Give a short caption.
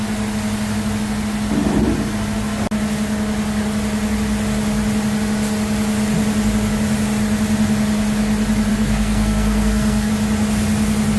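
Steady hum and hiss of restaurant kitchen equipment over a range where rows of stone dizi pots are boiling.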